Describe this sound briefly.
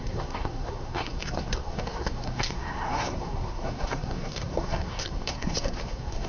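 A person chewing and biting food close to the microphone, with many sharp, irregular clicks through it.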